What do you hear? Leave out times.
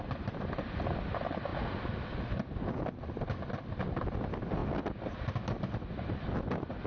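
Aerial fireworks bursting in quick succession, a continuous run of bangs and crackles, with wind buffeting the microphone.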